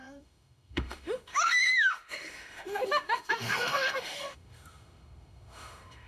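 A dull thump about half a second in, followed by a high squeal and bursts of laughter.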